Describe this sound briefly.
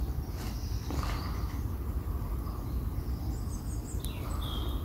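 Low, steady rumble of wind on the microphone.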